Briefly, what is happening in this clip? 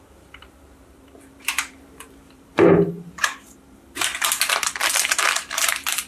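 Plastic ice-cream bar wrappers crinkling and rustling as they are handled, with one wrapper torn open and the bar pulled out.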